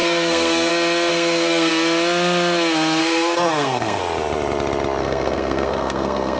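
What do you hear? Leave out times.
Bilt Hard TNA 0006 gas chainsaw at full throttle, cutting through a log at a steady high pitch.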